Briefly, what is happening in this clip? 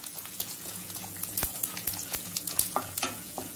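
Tempering spices (urad dal, chana dal, cumin and mustard seeds) sizzling in hot oil in a kadai while a wooden spatula stirs them, with scattered sharp clicks.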